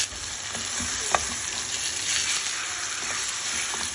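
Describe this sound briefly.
Marinated chicken pieces sizzling in a hot stainless steel pan.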